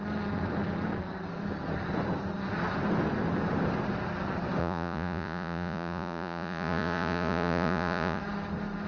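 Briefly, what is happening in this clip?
Brushless motors and propellers of an F450 quadcopter whining steadily, their pitch constantly rising and falling as the flight controller adjusts motor speeds to hold the drone steady in strong wind. Wind buffets the onboard microphone.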